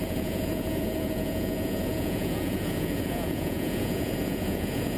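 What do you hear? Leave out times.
Helicopter in level flight heard from inside the cabin: a loud, steady drone of engine and rotor that does not change.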